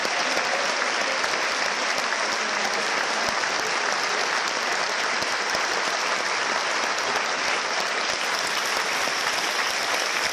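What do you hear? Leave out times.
Theatre audience applauding steadily and without a break during a ballet curtain call.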